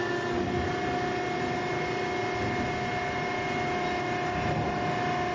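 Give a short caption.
Hydraulic pump and 12 HP electric motor of a 1999 Adira CNC hydraulic press brake running, a steady mechanical drone with a high whine.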